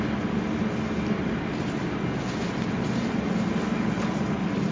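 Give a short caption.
Diesel railcar idling: a steady low engine hum under a broad hiss of outdoor noise.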